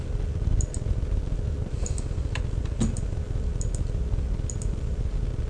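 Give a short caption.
Clicks of a computer keyboard and mouse: scattered single clicks.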